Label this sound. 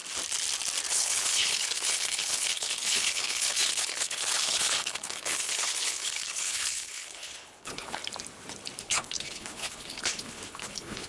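boiling pot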